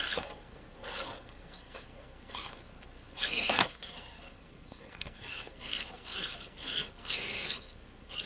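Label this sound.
RC truck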